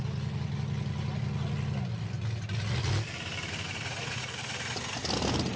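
Drag-race car engines running at low speed: a deep, steady engine note that falls away about two and a half seconds in, then another race car's engine as it rolls past, louder near the end.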